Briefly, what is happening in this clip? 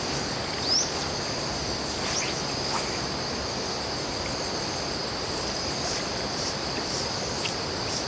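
A steady, high-pitched chorus of insects trilling.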